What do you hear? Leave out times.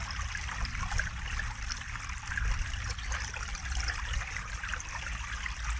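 Small woodland brook babbling and trickling over a low drop among tree roots.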